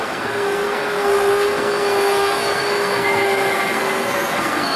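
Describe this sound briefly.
Ouigo TGV high-speed train passing through at speed.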